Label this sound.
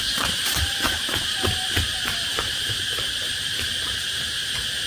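footsteps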